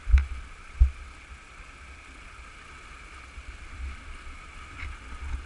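Steady rush of river water running over rocks in small rapids, with an uneven low rumble and two sharp thumps, about half a second and just over half a second in.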